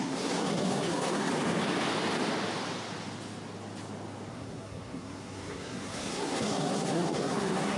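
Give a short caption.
Ocean surf breaking and washing in over a sandbar in two swells of rushing water.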